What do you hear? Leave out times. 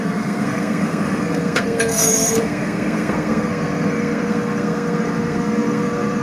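JCB 3DX backhoe loader's diesel engine running steadily under hydraulic load while the backhoe digs, its pitch dipping and shifting briefly as the load changes.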